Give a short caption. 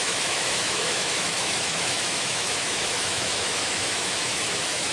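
Heavy rain pouring down: a loud, steady hiss of a downpour.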